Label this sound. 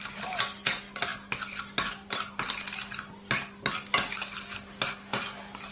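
spoon stirring pot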